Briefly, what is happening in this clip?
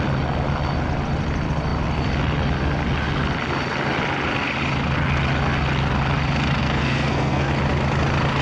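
Agusta A109E Power twin-turbine helicopter flying low and hovering.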